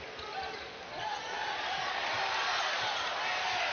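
A basketball being dribbled on a hardwood court, short irregular thumps over the steady background noise of an arena crowd.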